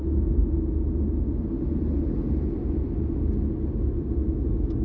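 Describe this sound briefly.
Steady low rumble of a car driving at road speed, engine and tyre noise heard from inside the car, with a few faint clicks.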